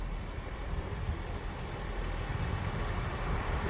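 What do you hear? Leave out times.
Class 165 diesel multiple unit approaching and running alongside the platform. Its underfloor diesel engines and wheels on the rails grow steadily louder as it nears and are loudest as the carriages go by.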